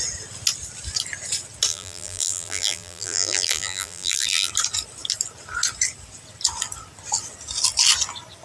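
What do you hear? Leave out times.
Raw green mangoes being bitten and chewed by two children.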